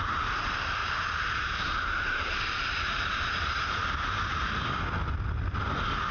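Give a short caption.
Loud, steady rush of freefall wind across a skydiver's camera microphone, with a few brief dips in the roar.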